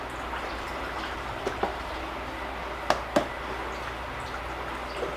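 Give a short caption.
Raw cassava root grated by hand against a punched tin-sheet grater.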